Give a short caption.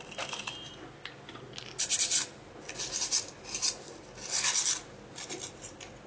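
Close scraping and rubbing on the small plastic wheel-arch pieces fitted to a die-cast toy car body.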